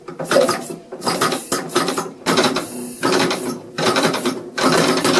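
Homemade two-stroke engine with a copper-pipe cylinder being spun over by hand on a steam-engine crank and flywheel, clattering in repeated short bursts about once a second as it is cranked without starting.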